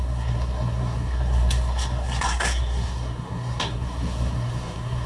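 Metal scooter clutch and drive-pulley parts clinking and knocking as they are handled and set down: a few sharp clinks, the loudest two close together about two and a half seconds in and another about a second later. A steady low hum runs underneath.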